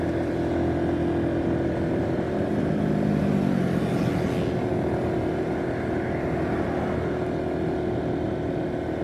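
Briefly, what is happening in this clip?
Motorcycle engine running steadily at cruising speed, about 45 km/h, with wind and tyre noise.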